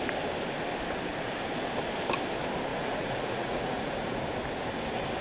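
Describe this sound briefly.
Steady rushing noise of moving water.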